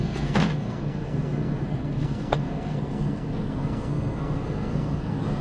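Steady low hum of refrigerated produce display cases. Over it, plastic salad clamshell boxes being handled give three short clacks: one near the start, the loudest just under half a second in, and one about two seconds in.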